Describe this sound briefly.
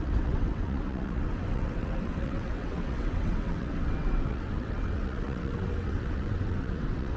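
Steady city-street traffic noise: the even rumble of passing vehicles' engines and tyres, heaviest in the low end.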